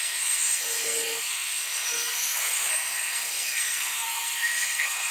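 Corded electric drill spinning a wet 500-grit sanding pad against a plastic headlight lens: a steady motor whine over the hiss of the sandpaper, as it wet-sands glue residue off the lens.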